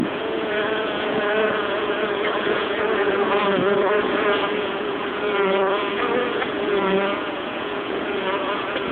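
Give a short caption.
Honeybees buzzing at a hive entrance during their cleansing flight, the first flight out after winter confinement. There is a steady hum, with individual bees flying past close by in wavering buzzes several times.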